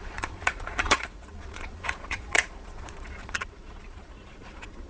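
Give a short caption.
Irregular plastic clicks, knocks and rattles as the black plastic legs and body of a jumping toy dog are handled and snapped back together during reassembly, over a low steady hum.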